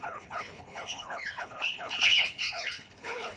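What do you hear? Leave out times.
Grey francolins and their small chicks calling: a fast, continuous run of short, falling chirps.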